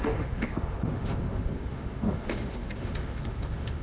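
Steady low outdoor rumble, with a scatter of light clicks and knocks as fishing pole tackle is handled close by.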